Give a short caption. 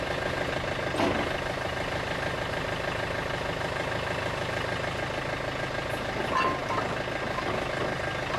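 John Deere 110 backhoe loader's diesel engine running steadily while the backhoe boom, bucket and stabilizers are worked hydraulically.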